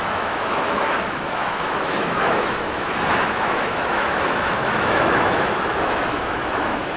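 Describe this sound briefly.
Boeing 737-800's twin CFM56 turbofan engines at takeoff thrust: a loud, steady jet noise through the takeoff roll and liftoff. It fades slowly as the airliner climbs away.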